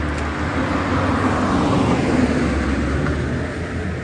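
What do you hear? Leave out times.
Road traffic: a steady low rumble.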